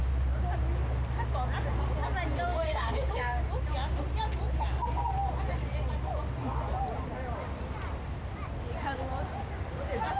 花瓶岩, Hsiao Liouciou Island - In the small coastal
In the small coastal, Sound of the waves, Tourists, Cruise whistle
Zoom H2n MS +XY
1 November 2014, 09:39